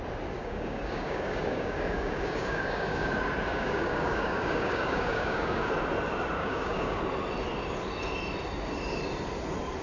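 NYC Subway train running past through a curved station: a steady rumble of wheels on rail with a high wheel squeal that glides slowly down, then a few brief higher squeals near the end, from wheel flanges grinding on the curved track.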